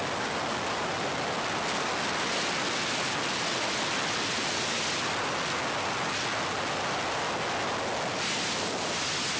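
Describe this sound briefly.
Steady, even rushing noise aboard a helicopter in flight, with no distinct rotor beat standing out.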